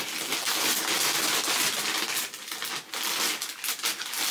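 Plastic packaging crinkling and rustling as it is handled.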